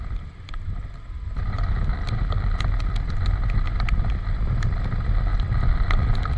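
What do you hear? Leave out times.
Honda Supra GTR 150 motorcycle riding in rain: a steady low rumble of wind on the microphone and engine, with many sharp scattered ticks of raindrops striking the camera.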